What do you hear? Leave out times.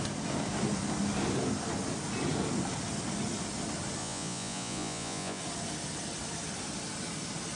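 Steady hiss of escaping steam from the Bulleid West Country class 4-6-2 steam locomotive No. 34027 'Taw Valley'.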